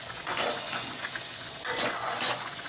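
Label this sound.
spatula stirring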